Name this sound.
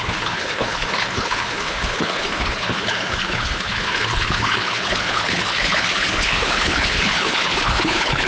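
stream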